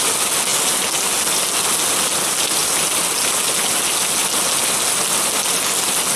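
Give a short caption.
Heavy rain falling steadily: a dense, even hiss with scattered sharper drop ticks.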